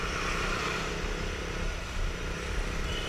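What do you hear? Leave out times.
Motorcycle running at road speed, with wind rushing over the camera's microphone and street traffic around.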